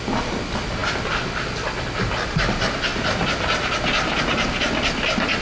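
American Staffordshire Terrier panting rapidly as he trots on the leash, about four quick breaths a second.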